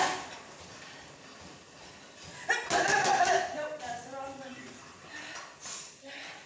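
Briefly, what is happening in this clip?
Gloved punches landing on a hanging heavy bag in quick combinations.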